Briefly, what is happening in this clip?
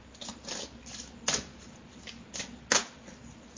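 Tarot cards being handled and shuffled by hand: scattered soft flicks and snaps of card stock.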